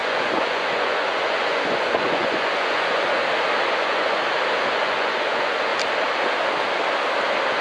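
Steady wash of ocean surf breaking along a beach, an even rushing noise with no single crash standing out.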